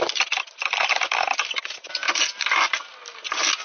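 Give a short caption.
Hand tools working on a Yamaha Rhino 450's engine: a steady run of metal clicks and clinks as the intake, exhaust and clutch cover are unbolted.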